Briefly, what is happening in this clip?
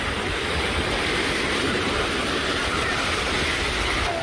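Small waves breaking and washing up the sand at the water's edge, foaming over bare feet, with wind buffeting the microphone. The wash swells and eases in slow surges.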